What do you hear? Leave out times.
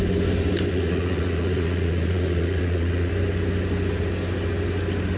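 Steady low mechanical hum, like a motor running.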